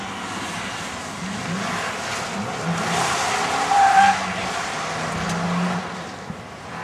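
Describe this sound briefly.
Subaru Legacy wagon driven hard through an autocross cone course, its engine and tyre noise swelling as it passes and fading away.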